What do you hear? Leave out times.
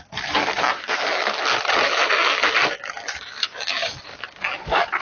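Latex modelling balloons squeaking and rubbing against each other as a red 350 balloon is twisted into a yellow balloon head.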